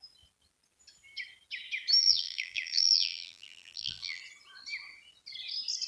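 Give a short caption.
Dawn chorus of songbirds: several birds sing overlapping, quickly changing phrases of chirps and warbles.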